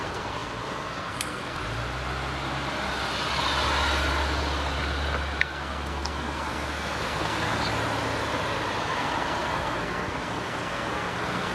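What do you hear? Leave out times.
Road traffic: cars driving past on a city street.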